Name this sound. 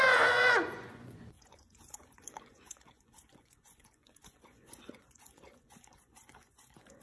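licking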